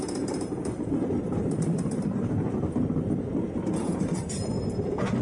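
Heritage railway train running on the track: a steady heavy rumble with scattered sharp metallic clicks and rattles, and a brief louder clatter near the end.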